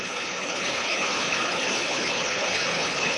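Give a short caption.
Crankshaft grinding machine running with a steady mechanical noise and a faint hum.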